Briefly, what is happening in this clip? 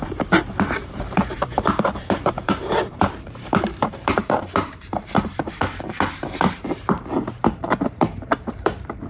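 Plastic door sill trim being pressed and knocked into place by hand, snapping its clips home.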